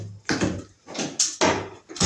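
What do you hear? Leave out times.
A man puffing short breaths through pursed lips as he works overhead, with small clicks and rustles of pliers and electrical wires in between. The sounds come in short, irregular bursts.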